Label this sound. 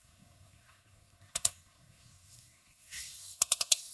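computer mouse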